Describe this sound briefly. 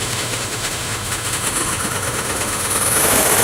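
A radio-controlled flapping-wing ornithopter's Turnigy 2211 brushless motor and reduction gearbox buzzing as it drives the wings.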